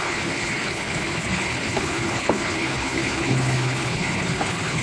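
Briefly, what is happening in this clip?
Knife chopping raw meat on a wooden cutting board.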